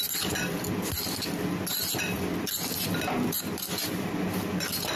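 Blanched potato wedges being tossed and mixed in a plastic bowl, with irregular clinks and scrapes against the bowl.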